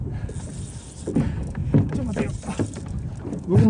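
Wind and water noise around a small boat at sea, with a few faint voices. A man starts speaking loudly just before the end.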